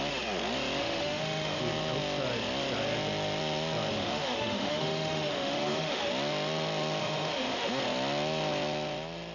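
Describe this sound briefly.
Chainsaw cutting through a squared log, its engine pitch dipping again and again as the chain bites under load.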